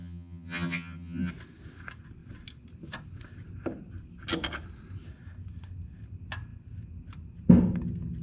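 A flat steel pry tool knocking and scraping against the brake actuator rod seal and its housing while prying at the seal to get it out. It makes a few sharp metal clicks and knocks, and the loudest clank near the end rings on briefly.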